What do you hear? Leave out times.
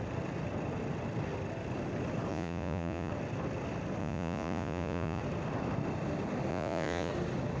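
Steady running noise of a motorbike riding along a road: engine and road noise, even throughout.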